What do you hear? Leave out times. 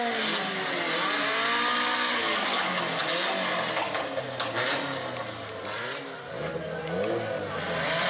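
Small four-cylinder import car engines revving hard during drag-strip burnouts. The pitch climbs and drops again and again as the drivers work the throttle, over the hiss of spinning tyres.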